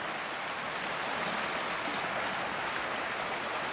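Shallow mountain stream flowing steadily over stones and a low weir, an even watery hiss.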